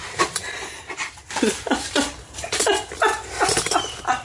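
Alaskan Malamute giving several short whines, each falling quickly in pitch, with small clicks and knocks between them.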